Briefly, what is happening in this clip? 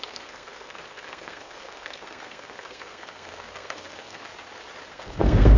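Rain falling steadily.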